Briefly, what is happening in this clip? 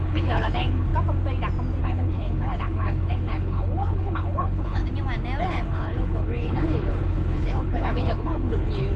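Open-sided shuttle cart driving along a road: a loud steady low rumble of wind and road noise with a faint steady hum, under a conversation.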